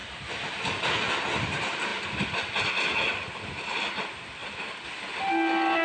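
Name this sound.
train horn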